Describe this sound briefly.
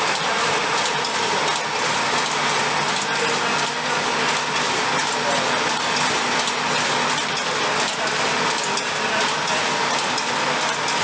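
Fully mechanical butter portion-pack filling, forming and wrapping machine running, with a rapid, even clatter of its cams and linkages.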